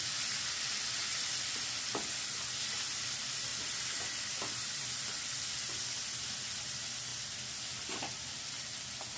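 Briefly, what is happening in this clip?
Chopped tomatoes sizzling as they fry in a skillet with pork and onions in pork fat.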